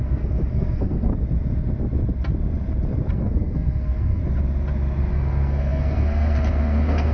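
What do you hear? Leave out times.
Kubota KX161-3 midi excavator's diesel engine running steadily while the machine works its boom, arm and swing.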